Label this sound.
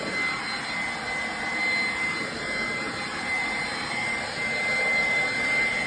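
leaf blower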